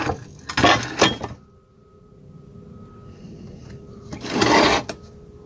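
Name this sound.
metal clinking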